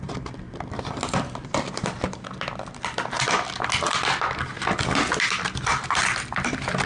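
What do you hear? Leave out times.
Clear plastic blister packaging crinkling and crackling as it is cut with scissors and pulled apart by hand, a dense run of quick, irregular crackles.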